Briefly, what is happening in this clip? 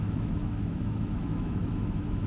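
Steady low rumble inside the cabin of a Boeing 767-300 on the ground, its engines at idle while it waits its turn for departure.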